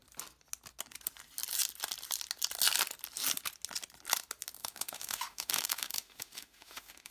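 Foil wrapper of a Panini Prizm football card retail pack being crinkled and torn open by hand: a dense crackling full of small clicks, loudest about two to three seconds in.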